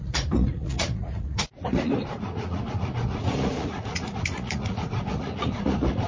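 A few clicks and knocks as PVC conduit is handled. After a brief break comes a steady hiss with scattered ticks from a handheld butane torch, heating the pipe to soften it for bending.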